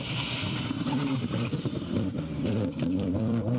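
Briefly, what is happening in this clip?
Rally cars on a gravel stage passing at full throttle one after another, engines revving hard and stepping up and down in pitch through gear changes.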